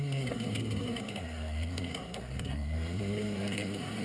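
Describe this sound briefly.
Mitsubishi Magna rally car's engine revving up and falling away over and over as it is driven hard through a muddy gymkhana, with a constant rush of tyre, mud and water noise on a roof-mounted microphone.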